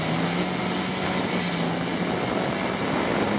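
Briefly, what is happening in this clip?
Ford Cosworth race car's turbocharged four-cylinder engine at full throttle, heard from inside the stripped cabin: revs climb repeatedly and break off at each upshift as the car accelerates hard.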